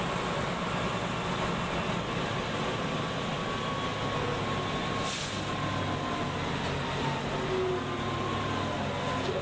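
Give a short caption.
Scania DS9 9-litre six-cylinder turbo diesel of a bus running under way, heard from inside the passenger cabin over road noise.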